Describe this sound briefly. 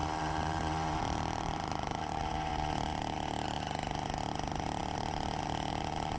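Small single-cylinder engine of a motorized bike running at cruising speed close to the helmet microphone.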